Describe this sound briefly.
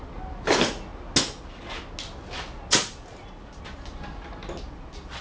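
A few sharp metallic clanks and knocks as tools and parts are handled on a workbench during a transmission teardown: four separate hits with gaps between, the first a little longer and ringing.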